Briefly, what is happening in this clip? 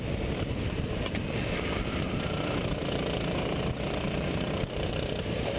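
Go-kart engine running hard on track, heard from a camera mounted on the kart, with steady wind and road noise over the microphone.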